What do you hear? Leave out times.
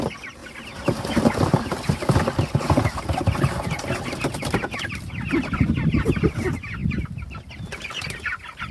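A flock of three-week-old Cornish Cross chicks peeping continuously, many short calls overlapping.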